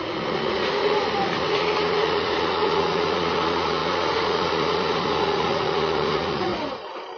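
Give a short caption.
JCB Eco Xpert backhoe loader's diesel engine revving up and settling back again and again under load while it pushes soil with the front bucket and reverses.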